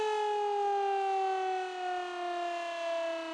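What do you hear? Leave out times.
Civil defence siren wailing.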